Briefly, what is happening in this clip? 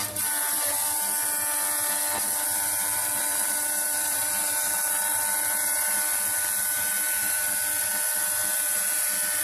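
Combination woodworking machine's planer-thicknesser running under load as a board is planed, a loud steady whine and hiss from the motor and cutterblock.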